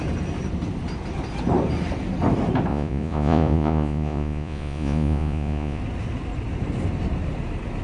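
Hino car-carrier truck's diesel engine running as it rolls off a ferry ramp, a steady low rumble with several clanks as its wheels cross the steel ramp plates, about one and a half to three and a half seconds in.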